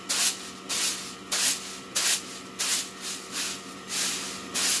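Wheat grain swishing and rattling in a winnowing tray as it is tossed, in a steady rhythm of about one and a half strokes a second.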